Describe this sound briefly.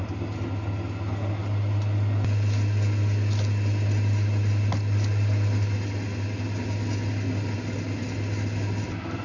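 Electric sugarcane juice press running with a steady low motor hum.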